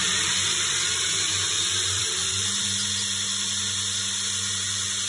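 Belt grinder running with a Kh12MF steel knife blade held in a sliding jig against a ceramic Actirox abrasive belt: a steady grinding hiss over the motor's hum.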